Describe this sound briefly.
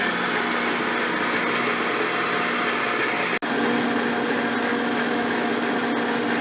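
Abene milling machine's spinning face mill taking a 40-thou-deep cut along a cast-iron straight edge casting: a steady, pitched machining sound.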